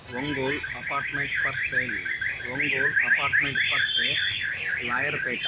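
A high-pitched warbling alarm tone, sweeping rapidly up and down several times a second, with a man talking over it.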